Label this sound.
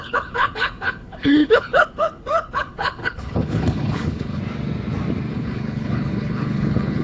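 car horn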